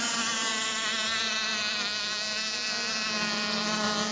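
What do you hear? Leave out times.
Several radio-controlled model racing boats' small engines running flat out as the boats race around the course, a steady high buzz whose pitch sags and climbs again a few times.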